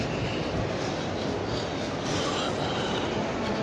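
Steady background noise of an indoor shopping mall: a continuous, even rumbling hiss with no distinct events.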